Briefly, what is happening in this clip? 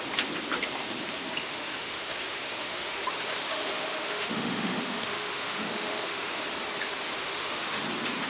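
Steady rain with scattered drops plinking and plopping into a metal bin brimming with water beneath a rain chain.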